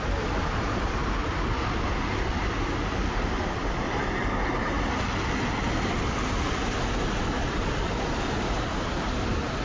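Steady low rumble on board a moving sightseeing boat: the boat's engine and the water rushing past, even and unbroken throughout.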